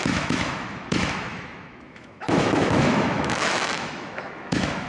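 Aerial fireworks bursting: a few sharp bangs in the first second, a loud bang about two and a half seconds in followed by quicker reports, and another near the end, with a hiss that swells and fades between the bangs.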